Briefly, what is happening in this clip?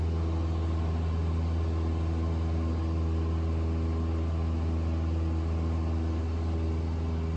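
Cessna 172's piston engine and propeller droning steadily in flight, heard inside the cabin.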